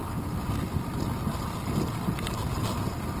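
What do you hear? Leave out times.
Riding noise picked up by a camera mounted on a bicycle's handlebars: a continuous rumble of road, wind and passing city traffic.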